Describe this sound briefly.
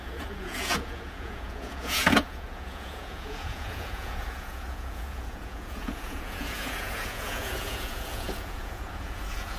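Snow shovel scraping and knocking on snow-covered steps: a few sharp scrapes.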